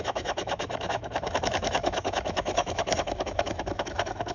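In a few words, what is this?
scratch-off ticket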